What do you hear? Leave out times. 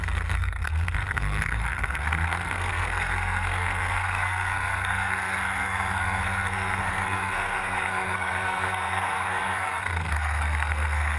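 Desert Aircraft DA-150 twin-cylinder two-stroke petrol engine of a large-scale RC aerobatic plane, heard close up from on board. It runs loudly.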